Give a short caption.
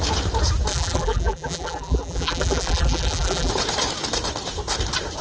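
Chickens in a wire coop giving low cooing calls and flapping their wings, with many small knocks and rattles and a low rumble underneath.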